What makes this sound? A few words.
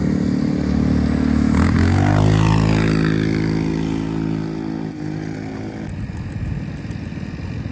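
vehicle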